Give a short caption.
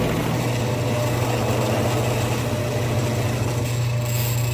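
Mill-drill motor and spindle running steadily, with a constant low hum, as an end mill plunges into the degree dial to counterbore a bolt hole.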